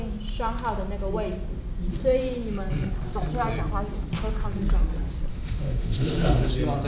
Cloud Gate Theater, New Taipei City - Rehearsed speech
Rehearsed speech
Binaural recordings
Sony PCM D100+ Soundman OKM II
New Taipei City, Taiwan, 4 June 2016, 16:18